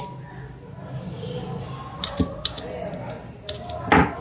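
Soldering iron working the solder joints of a circuit board: a few faint clicks and scrapes, then one sharp knock of handling near the end.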